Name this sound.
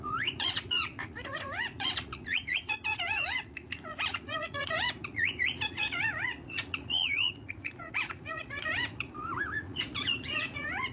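parakeet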